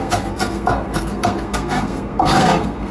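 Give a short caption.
Kitchen food preparation.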